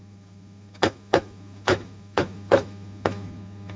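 About seven sharp, separate clicks or taps at uneven intervals, starting about a second in, over a faint steady hum.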